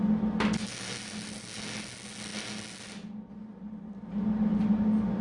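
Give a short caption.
Wire-feed (MIG) welder arc crackling and sizzling as steel rail pieces of a track switch are welded.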